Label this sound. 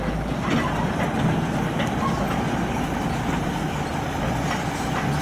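truck engine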